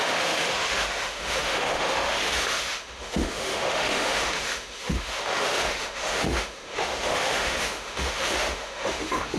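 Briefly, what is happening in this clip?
Rustling, swishing handling of torn pieces of shiny black leggings fabric as strips are lifted and trampled, with a few soft thumps of boots on a wooden floor.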